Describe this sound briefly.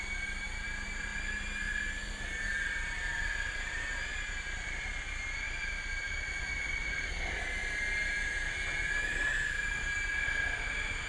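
Syma S033G coaxial RC helicopter's small electric motors and rotors whining steadily, the pitch wavering slightly, over wind rumbling on the microphone.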